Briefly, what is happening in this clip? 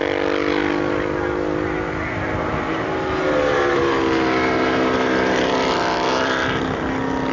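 Several racing motorcycles' engines running hard as the bikes pass one after another, the engine notes rising and falling in pitch as they accelerate, change gear and go by.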